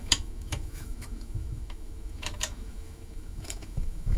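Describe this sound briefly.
Small clicks and taps of hands handling a metal circuit-board holder clamp on a workbench.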